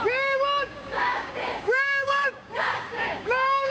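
Crowd of protesters chanting slogans in call and response. A single loud, high-pitched shouted call comes about every second and a half, and the crowd's voices answer together between the calls.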